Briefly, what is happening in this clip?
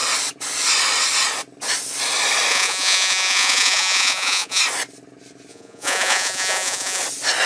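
Airbrush spraying paint.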